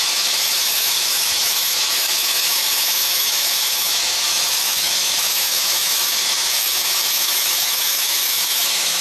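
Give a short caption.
A steady, even hiss with a faint low hum beneath it, unbroken throughout.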